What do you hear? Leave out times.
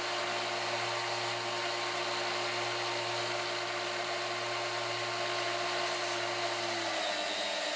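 Belt grinder running, with a steel knife blade pressed against the abrasive belt and grinding in a shower of sparks. A steady, loud grinding noise with a motor note underneath.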